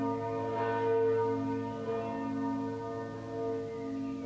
Recorded from my bedroom window at the Hotel Ochsen at 7am.
Wil, Switzerland, 20 May